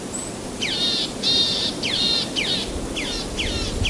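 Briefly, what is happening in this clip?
A bird singing: runs of quick, high chirps, each sweeping sharply downward, in two long bouts. Steady low background noise runs underneath.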